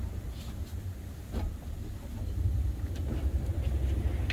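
Small fishing boat's engine running underway, a steady low rumble with the wash of water under it. A short high chirp sounds near the end.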